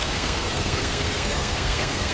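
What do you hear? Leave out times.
Steady, even hiss-like noise with a faint low rumble underneath and no distinct events.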